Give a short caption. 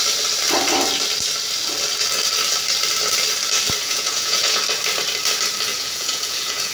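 Sliced onions and potatoes sizzling in hot oil in an aluminium pressure cooker.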